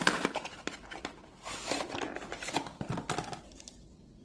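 A plastic bottle being pulled out of its paperboard carton by hand: rustling and scraping of the card with scattered small clicks and crackles, dying away in the last second.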